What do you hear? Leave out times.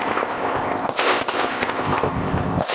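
Xplode Lowrider consumer firework battery (about nine shots, 52 g net explosive content) firing.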